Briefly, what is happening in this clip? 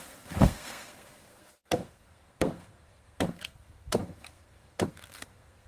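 Chopping: a run of sharp blows.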